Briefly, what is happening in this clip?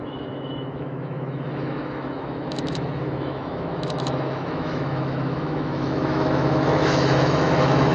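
An EMD WDP4D diesel-electric locomotive approaches and passes at speed hauling a passenger train.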